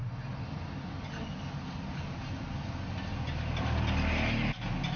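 A wok stove burner gives a steady low rumble under a wok of frying rice. About four seconds in, a louder sizzling hiss rises for about a second as the rice is stirred, then stops abruptly.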